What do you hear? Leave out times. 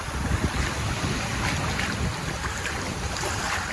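Small waves breaking and washing in over a shallow shore, swelling and easing as each wave comes in, with gusts of wind rumbling on the microphone.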